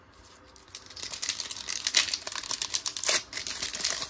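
Foil Pokémon booster pack wrapper crinkling and crackling as it is handled, a dense run of sharp crackles starting about a second in.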